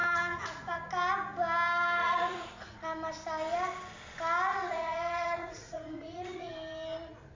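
A six-year-old boy singing solo with no accompaniment, in held notes that slide up and down.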